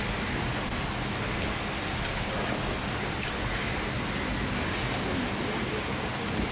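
Steady rain falling, an even hiss at a constant level, with a few short clicks over it.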